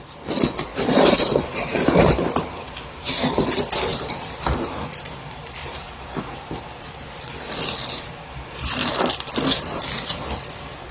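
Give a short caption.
Handling of a canvas military rucksack with leather straps: irregular bursts of canvas rustling and straps and buckles shifting, with quiet gaps between.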